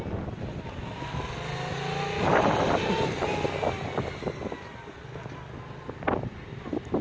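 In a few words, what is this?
motorcycle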